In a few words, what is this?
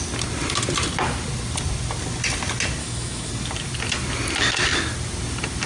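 bike parts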